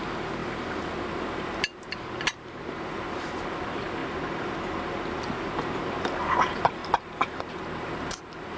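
Steady background hum with a few light clicks and clinks while hot sauce is tasted off a metal spoon: a couple near two and a half seconds in and a quick cluster around six and a half seconds in.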